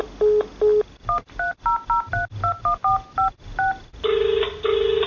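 Telephone touch-tone dialling: three short beeps, then about ten touch-tone digits keyed in quick succession. Near the end comes a double ring of the ringing tone as the call connects.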